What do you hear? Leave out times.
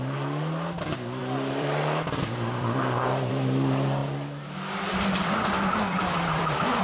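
Rally car engines revving hard as cars come through a hairpin. The pitch climbs in steps with each upshift, drops back and climbs again several times.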